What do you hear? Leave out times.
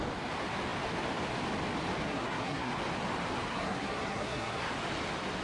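Sea surf washing over rocks and breaking on the shore, with wind rumbling on the microphone.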